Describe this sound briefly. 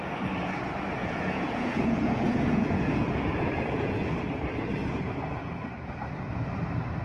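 Pakistan Railways GEU-40 diesel-electric locomotive blasting its multi-tone horn at close range.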